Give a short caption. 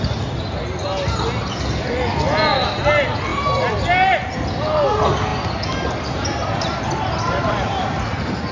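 Youth basketball game in a large hall: the ball dribbling on the court, sneakers squeaking in short rising-and-falling squeals, over a steady murmur of spectators' voices.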